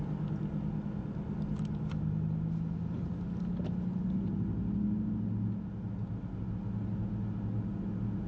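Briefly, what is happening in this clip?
A car engine running with a steady low hum, its pitch drifting slowly up and down as the revs change, heard from inside the vehicle's cabin. A few faint clicks are scattered through it.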